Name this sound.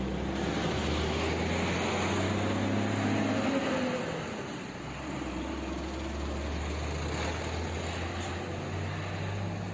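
bus engine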